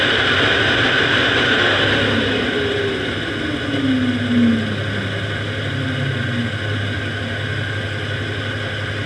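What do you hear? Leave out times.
Car driving on an ice-covered road: steady engine and tyre noise.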